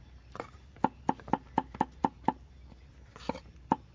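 Knife chopping cucumber on a thick wooden chopping block: a run of sharp knocks at about four a second, each blade stroke striking the wood. There is a pause with a short rustling noise, then the chopping picks up again near the end.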